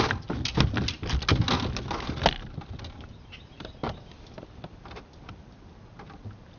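A bass thrashing in a landing net as the net is swung out of the water onto a plastic kayak deck. There is a burst of thumps, rattling and dripping water for about two seconds, then scattered light knocks.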